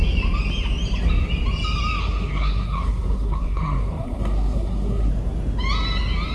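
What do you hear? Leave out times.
Peregrine falcon chicks begging while being fed: faint, rapid, high-pitched repeated calls that come in runs, with two short pauses.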